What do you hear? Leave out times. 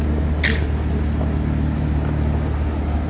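Steady low engine hum, like a motor idling.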